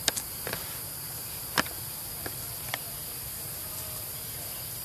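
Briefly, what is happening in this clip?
Steady high-pitched drone of insects in the undergrowth.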